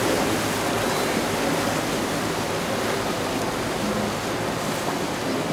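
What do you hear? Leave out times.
Steady rush of wind and water on a boat under way, with wind buffeting the microphone.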